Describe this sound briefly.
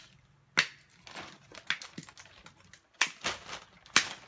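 Sharp, irregular snaps and cracks as the lid of a homemade can coin bank is worked loose and pried open by hand, with a low steady hum underneath.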